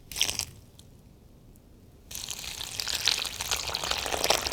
Sound effects > Objects / House appliances
Watering Can Pouring 1
Water pouring from a plastic watering can. Recorded with Rode NTG5.
foley, liquid, pour, pouring, water